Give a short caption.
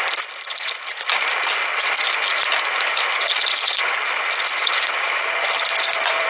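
Scissors cutting thick cardstock.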